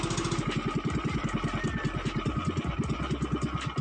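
Small motor boat's engine running steadily with a rapid, even chug, about ten beats a second, as the boat moves across the lake.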